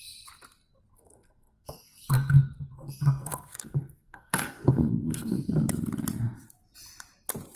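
Irregular small clicks, taps and scrapes of a metal machine head assembly and fine hand tools being handled on a workbench as its flex cables and tape are worked loose.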